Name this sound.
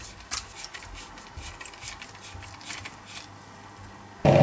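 spray paint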